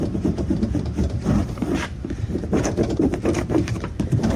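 Squeegee rubbed in short, irregular strokes over a clear transfer sheet on printed heat-transfer vinyl, pressing out air bubbles: a faint scratching and rustling.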